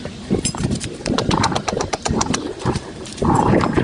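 Hands working at the base of an inflatable tent: scuffs and light knocks, with a quick run of small clicks in the middle, then a louder rustle near the end.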